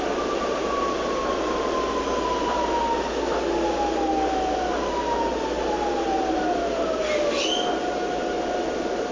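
Inside an Alstom Series 4000 electric train: the motor whine slides down in pitch in several steps over the steady rumble of the car running on the rails, as the train slows along a platform. A brief high squeal comes just before the end, then the whine holds steady.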